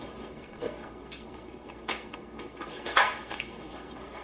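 Metal chopsticks and spoon clicking against a ceramic rice bowl and plates, a handful of separate light clinks with the loudest about three seconds in.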